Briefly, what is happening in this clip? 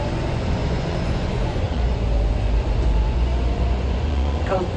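Transmilenio BRT bus heard from inside the cabin while driving: a steady low engine and road rumble that swells and eases a few times.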